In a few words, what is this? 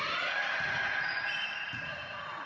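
volleyball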